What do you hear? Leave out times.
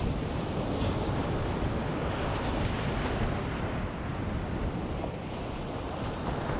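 Pacific surf breaking and washing up a sandy beach, swelling and ebbing in waves.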